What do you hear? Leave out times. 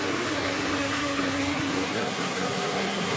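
Brand-new Mountfield S481 PD lawnmower's ST170 166cc overhead-valve petrol engine running steadily, newly started from cold on the first pull of the recoil starter.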